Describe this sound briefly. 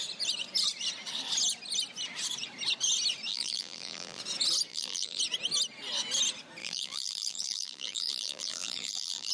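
Rainbow lorikeets screeching and chattering in a constant, rapid, shrill stream, the harsh calls of birds fighting.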